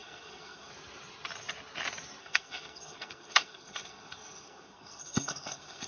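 A few sharp clicks and light knocks from a plastic bottle being handled and capped and from a wooden hive box being touched, the loudest about halfway through and a duller knock near the end. Beneath them runs a faint steady hum of honeybees from the open hive.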